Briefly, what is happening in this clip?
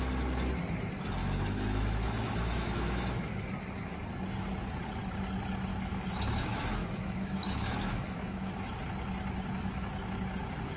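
Diesel train engine running at a steady speed with a low, even drone.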